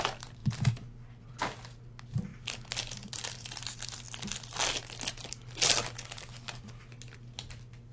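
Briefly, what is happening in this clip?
A cardboard trading-card hobby box and its packaging being torn open by hand: a run of tearing, crinkling and clicking handling noises, over a steady low hum.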